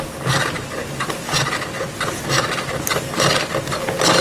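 Plastic mechanism of a Play-Doh candy-making playset being twisted by hand, with a rasping, ratcheting grind in irregular strokes as the dough is pressed down and formed into candy balls.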